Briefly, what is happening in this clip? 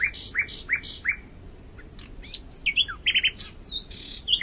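A songbird singing.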